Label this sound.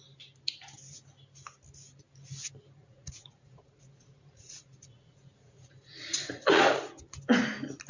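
sneeze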